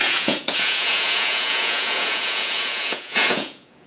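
Plasma cutter hissing loudly as its torch cuts a rounded corner in steel sheet. The arc breaks off briefly about half a second in, then runs on and stops shortly before the end.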